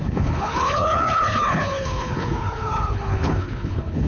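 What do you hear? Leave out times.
Land Rover Defender engine running low as the truck crawls over rough grass, with a low rumble and wind on the microphone.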